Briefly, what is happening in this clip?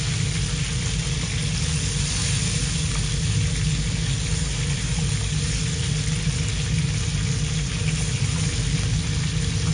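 Fish frying on a commercial gas range: a steady low roar from the gas burners under an even sizzling hiss of hot oil.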